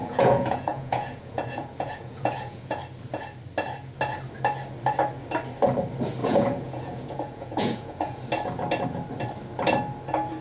My kitchen, Reading, UK - Making dinner - Turkey Curry
I was thinking all day yesterday about everyday sounds, and had been too much on my computer all day long. To distance myself from the screen, I decided to take pleasure in making the dinner (as I often do). Standing in the kitchen I wondered how many countless times have I listened to this combination of Mark and his children chatting in the other rooms, the noise of the dishwasher, and all of the little culinary noises which result from preparing our food. This is the soundscape of my home. There is no sound I like better, the moment my key is in the door and I hear the familiar warm, woody acoustics of this place, I feel safe and happy and loved. This the soundtrack of a totally normal, completely uneventful Monday night making a curry. It is the most mundane and precious collection of little sounds I can imagine - the sound of the compost bin as I clack it open with my foot, the lovely round dings the saucepans that we bought a few years ago make when I stir in them.